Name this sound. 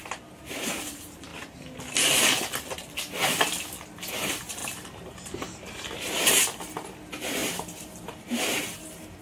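broom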